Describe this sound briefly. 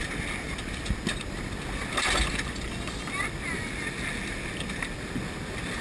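Steady hiss of wind and water as a sailboat moves through the sea, with a few sharp knocks.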